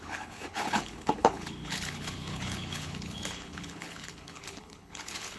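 Crinkling and rustling of a thin plastic packing bag and a small cardboard box being opened and handled by hand, with scattered light crackles.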